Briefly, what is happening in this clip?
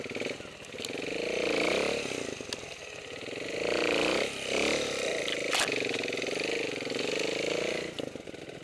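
Trials motorcycle engine running at low revs, blipped up and down again and again as the bike is picked slowly through the scrub.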